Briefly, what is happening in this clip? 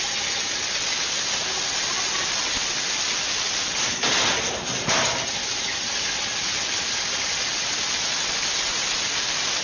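Chain-link fence weaving machine running with a loud, steady hissing rush.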